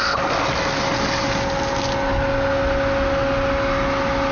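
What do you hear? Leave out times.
Air hissing out of a Pentair pool filter's air relief valve over the steady hum of the pool pump running at high speed to prime.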